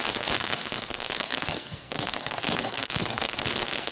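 Consumer ground fountain firework spraying sparks, with dense rapid crackling that dips briefly about two seconds in.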